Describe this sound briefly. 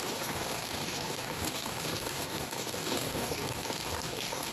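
Torrential rain pouring down steadily: a dense, even hiss of downpour speckled with the clicks of individual drops striking surfaces.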